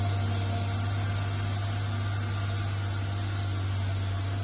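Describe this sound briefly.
Heavy diesel truck engines running steadily at low revs.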